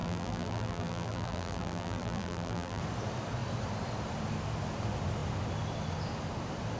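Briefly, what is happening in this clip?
Steady outdoor background noise: an even hiss with a low hum underneath and no distinct event.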